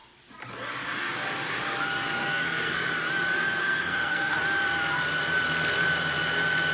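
Cordless stick vacuum cleaner starting up, its motor rising to a steady high whine about half a second in as it is run over a shag rug. From about three and a half seconds in, grains of rice are sucked up through the brush head and wand with a crackling rattle.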